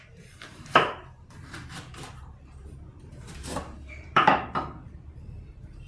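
Kitchen knife knocking on a wooden cutting board while cutting a red onion: a few sharp knocks, one loud one about a second in and a cluster of them around four and a half seconds in.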